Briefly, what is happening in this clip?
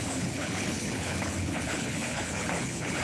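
Freight train of open wagons rolling past at close range over a diamond crossing: a loud, steady rumble with the clickety-clack of wheels passing over rail joints and crossing.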